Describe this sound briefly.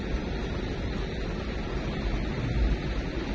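Muddy floodwater flowing steadily across a paved road, heard as an even rushing wash.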